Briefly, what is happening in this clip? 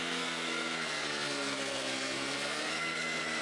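Ventrac 4520Z compact tractor driving a KC180 stump grinder, the engine and cutter wheel running steadily under load.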